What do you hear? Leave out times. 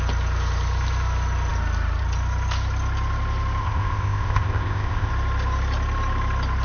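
Kubota compact tractor's diesel engine running steadily while it works its front loader into brush and dirt, with a steady high whine over the low engine note. A few sharp snaps of branches break through now and then.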